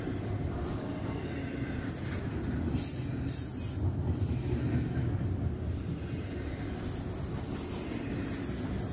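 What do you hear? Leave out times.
Union Pacific doublestack intermodal train's well cars rolling past: a steady rumble of steel wheels on rail, with clickety-clack from the wheels and short high-pitched wheel squeals now and then.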